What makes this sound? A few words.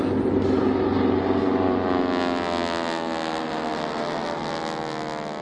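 propeller airplane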